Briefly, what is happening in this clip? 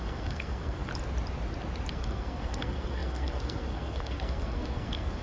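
Light rain or dripping: scattered single drops falling into shallow water over a faint, steady hiss of gently moving water.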